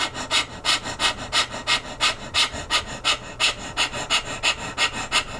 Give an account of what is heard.
Sound effects > Human sounds and actions
HMNBrth-Blue Snowball Microphone Panting, Medium Nicholas Judy TDC
Blue-brand, Blue-Snowball, breath, human, medium, pant